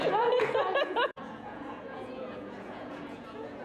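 Excited voices with rising exclamations for about the first second, then an abrupt cut to quieter background chatter of a crowd in a room.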